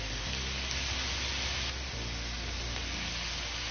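Diced onions, carrots and celery sizzling in olive oil and chicken juices in a skillet: a steady frying hiss.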